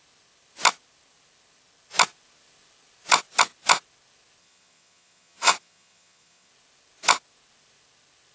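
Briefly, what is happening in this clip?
Computer mouse clicking, about twenty sharp single clicks at irregular intervals.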